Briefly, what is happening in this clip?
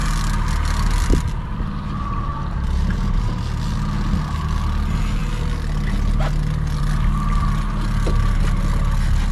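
Fishing boat's motor running steadily, with a haze of water and wind noise over it and now and then a faint knock.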